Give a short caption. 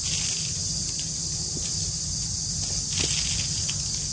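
Steady high-pitched chorus of insects such as crickets, with scattered soft rustles and clicks as hands handle soil and roots.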